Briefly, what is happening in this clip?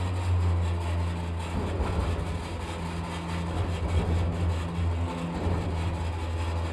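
Diesel engine of a Hino 195 truck running steadily while the Switch-N-Go hydraulic winch lets cable out to lower a steel roll-off dumpster body.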